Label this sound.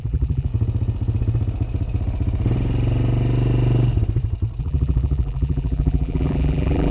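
ATV engine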